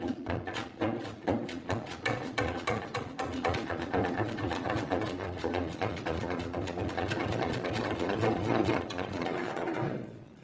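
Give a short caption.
A power tool cutting into the rusted steel channel iron of a dump truck box. A few scattered knocks come first.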